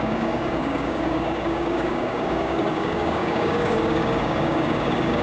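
Running sound of a Mitsubishi Fuso Aero Star (QKG-MP38FK) city bus's diesel engine, heard from inside the bus, with the engine note rising slowly as the bus pulls along.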